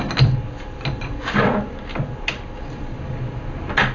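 Scattered light clicks and knocks of metal tooling being handled as a parting-off tool is set square in a lathe's tool post, with one sharper click near the end.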